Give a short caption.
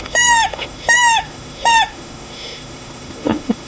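Small plastic toy horn blown in short puffs.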